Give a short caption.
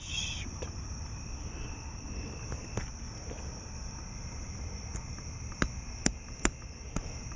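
Steady high chirring of crickets.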